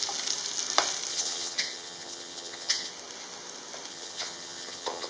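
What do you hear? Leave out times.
Cumin seeds crackling in hot oil, a quick run of small pops.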